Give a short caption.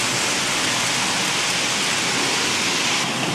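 N-scale model trains running, with a steady rushing hiss of small wheels and motors on the track.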